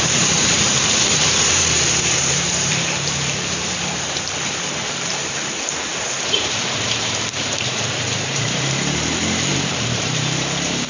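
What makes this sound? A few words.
rain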